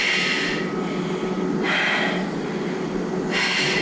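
A woman breathing hard from the effort of resistance-band glute bridges: three short, sharp breaths about two seconds apart.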